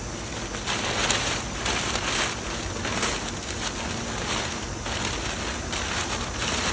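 Brown kraft packing paper rustling and crinkling as it is pulled and crumpled out of a cardboard box, in a run of irregular rustles.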